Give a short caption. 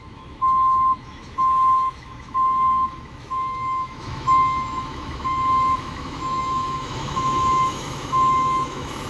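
Fire engine running as it approaches.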